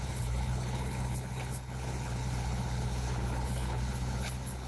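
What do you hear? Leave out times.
Heavy diesel engine of earthmoving equipment running steadily at a low, even drone.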